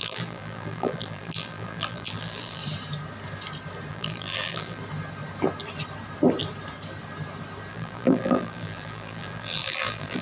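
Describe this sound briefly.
Eating sounds of a person having instant cup noodles: chewing and mouth noises, with scattered clinks and knocks of a glass and dishes on the table.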